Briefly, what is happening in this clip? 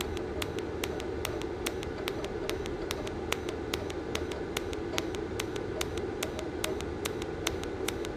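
Pulse TIG (argon arc) welding arc from an ANDELI TIG-250 series welder on 3 mm stainless steel.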